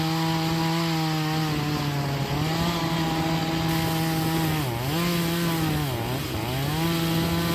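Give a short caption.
Troy-Bilt TB4218 42cc two-stroke chainsaw revving up and held at high throttle while cutting oak.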